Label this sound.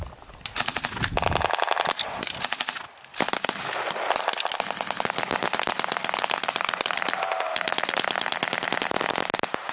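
machine gun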